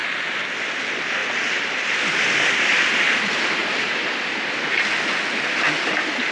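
Steady rush of wind and waves as a Catalina 387 sailboat moves under sail through choppy water, with a few short, sharp ticks in the last two seconds.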